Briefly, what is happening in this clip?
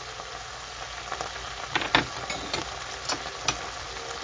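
White beans sizzling in a shallow enamel pan as the broth cooks down.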